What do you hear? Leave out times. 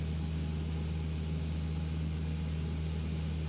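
Cessna light aircraft's piston engine and propeller droning steadily in cruise flight, heard from inside the cabin.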